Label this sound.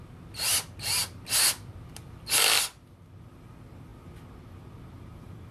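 cordless drill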